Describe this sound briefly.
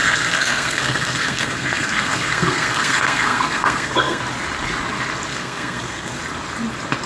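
Curry leaves, dried red chillies and garlic sizzling in hot sesame oil in a small aluminium tempering pan, stirred with a spoon: a spice tempering.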